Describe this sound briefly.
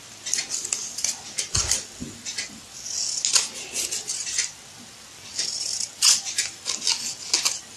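Scissors cutting paper in a series of short snips, with light clicks and paper rustling between cuts.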